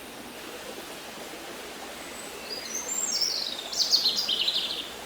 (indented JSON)
{
  "title": "Surjoux, France - Near the river",
  "date": "2017-06-13 20:40:00",
  "description": "At the end of this path, there's a big fall called Le Pain de Sucre. In french it means the sugar bread. It's because there's an enormous concretion like a big piece of sugar. Here the sound is the quiet river near the fall, with discreet birds living near the river.",
  "latitude": "46.02",
  "longitude": "5.81",
  "altitude": "306",
  "timezone": "Europe/Paris"
}